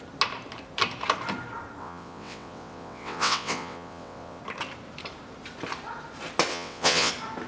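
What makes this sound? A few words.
spray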